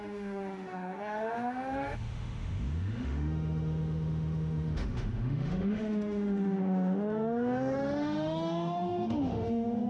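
Turbocharged 4G15 MIVEC four-cylinder engine of a Mitsubishi Lancer driven hard through a gymkhana course. It revs repeatedly, its pitch climbing under acceleration and falling sharply at lifts and gear changes, with a level stretch in the middle.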